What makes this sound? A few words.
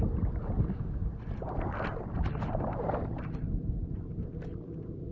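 wading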